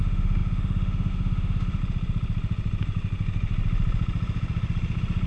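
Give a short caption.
Buell motorcycle engine idling with a steady low rumble.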